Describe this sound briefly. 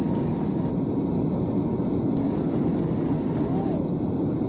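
Steady cabin noise inside an Airbus A320 airliner on approach for landing: the engines and rushing airflow make a loud, even roar, with a faint steady whine held above it.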